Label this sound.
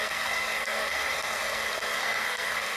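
machine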